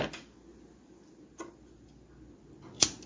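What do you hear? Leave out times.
Scissors cutting crochet yarn amid light handling.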